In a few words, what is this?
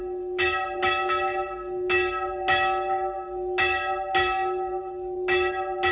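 church bell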